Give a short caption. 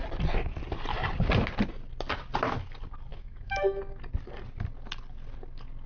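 Close-miked chewing of a pan-fried dumpling, with wet mouth clicks and smacks.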